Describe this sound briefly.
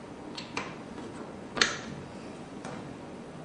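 TSC TTP-244 Pro thermal label printer being power-cycled and calibrated.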